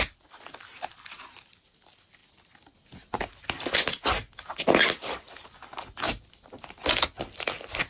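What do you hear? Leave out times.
Hands kneading, pressing and stretching glossy slime, making irregular sticky clicks, pops and squelches, with two short lulls.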